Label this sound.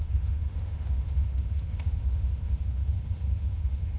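bird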